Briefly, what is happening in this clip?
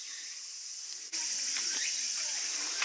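Steady, shrill chorus of summer insects.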